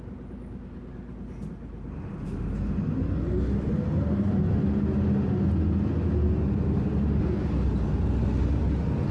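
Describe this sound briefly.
Diesel engine of a Mitsubishi Fuso Aerostar 2PG-MP38FK city bus, heard from inside the passenger cabin.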